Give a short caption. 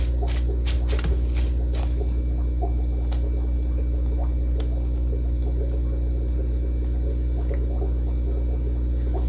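Blue-tailed monitor lizard crunching a quail egg.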